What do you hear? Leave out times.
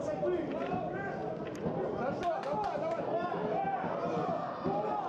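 Several voices shouting and talking over one another at a football match.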